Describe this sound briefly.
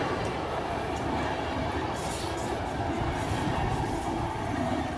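A train passing on the track.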